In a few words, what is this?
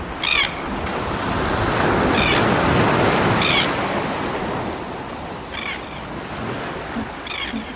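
bird calls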